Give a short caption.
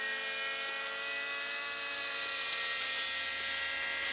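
Raptor 30 RC helicopter's small two-stroke nitro glow engine and rotor spooling up.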